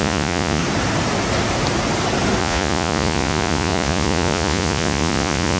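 Steady rush of a mountain stream cascading down a rocky valley, an even hiss with no breaks.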